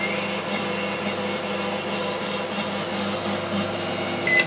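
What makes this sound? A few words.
microwave oven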